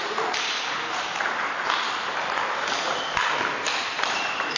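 Table tennis ball clicking back and forth between bats and table during a doubles rally, a quick series of sharp clicks.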